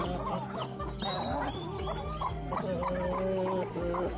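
Domestic chickens clucking and calling in short, bending notes, with one longer held call about three seconds in. A steady low hum runs underneath.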